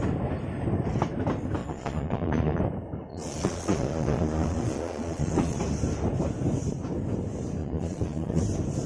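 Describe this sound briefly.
Running noise of a passenger express train heard from an open coach doorway: a steady rumble of wheels on rail mixed with wind rush.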